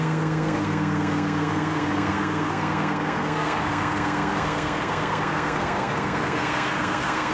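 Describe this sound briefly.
Steady highway traffic noise from cars and trucks passing below.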